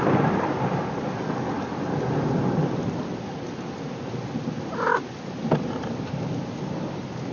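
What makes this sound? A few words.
thunderstorm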